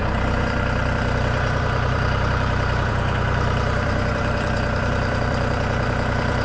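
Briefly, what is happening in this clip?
John Deere compact tractor's diesel engine running steadily at an even speed, heard from the driver's seat.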